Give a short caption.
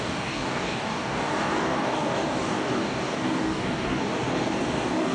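Boeing 777's twin GE90 turbofan engines running at low thrust as the airliner rolls slowly along the runway: a steady jet rush with a low hum.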